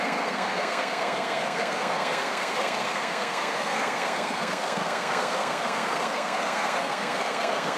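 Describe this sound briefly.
Ride-on live-steam Atlantic (4-4-2) locomotive and its riding car running along the track at speed: a steady, unbroken rolling noise.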